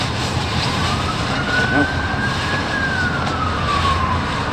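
Emergency vehicle siren in a slow wail, one tone rising and falling with each sweep lasting about two seconds, over a steady low rumble.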